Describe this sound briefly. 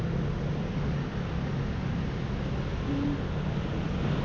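Steady rush of road and tyre noise from a car driving in the rain, with a low engine rumble underneath.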